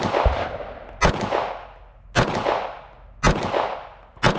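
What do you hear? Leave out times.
Shadow Systems CR920P 9mm pistol firing about eleven single aimed shots, each with a short echo.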